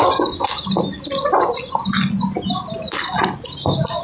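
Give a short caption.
Wet chewing and lip-smacking clicks of a person eating fried fish and rice by hand, with small birds chirping in the background.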